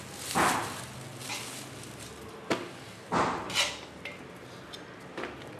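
A few short knocks and clatters spread out over several seconds, from food being handled on steel serving trays.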